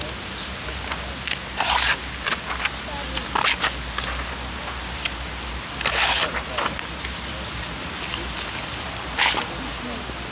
artist Vlado Martek making his way through town at the speed of posing white sheets of paper (A4) on the pavement
City of Zagreb, Croatia